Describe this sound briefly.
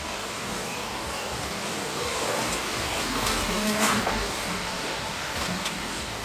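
2014 Kia Soul driving slowly up a concrete driveway, engine running and tyres rolling.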